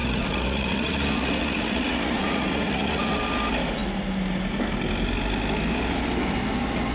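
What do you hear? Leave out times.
Diesel engines of a backhoe loader and a dump truck running at a work site.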